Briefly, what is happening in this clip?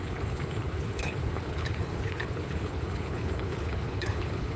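Steady low rumble of a hotpot simmering.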